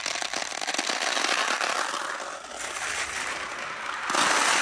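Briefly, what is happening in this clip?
Many glass marbles clattering and clicking against each other as large balls roll through a tray packed with them, in several stretches with short lulls between.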